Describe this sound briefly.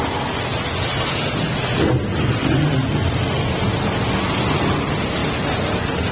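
Several motorcycle and scooter engines running as a group rides slowly together, a loud steady mix of engine noise and road noise.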